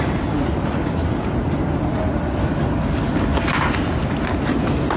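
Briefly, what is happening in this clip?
Airport baggage carousel running with a steady rumble.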